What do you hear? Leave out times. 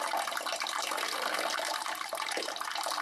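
A man urinating into a toilet bowl.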